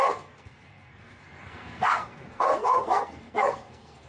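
Dogs barking in short, separate barks, going crazy: one bark right at the start, then a run of five about two seconds in. A single sharp tap near the end.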